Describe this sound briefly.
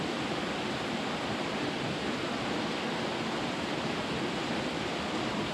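A waterfall pouring steadily over layered rock: an even, unbroken rush of falling water.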